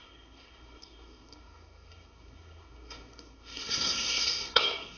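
A steel plate of boiled gram-flour rolls being handled: a small click at the start, a brief rushing noise about four seconds in, then a sharp clink as the plate is set down.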